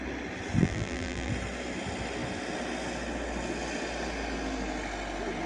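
Steady low rushing background noise, with one short low thump about a second in.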